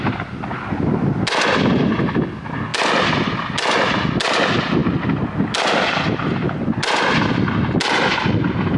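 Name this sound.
shotgun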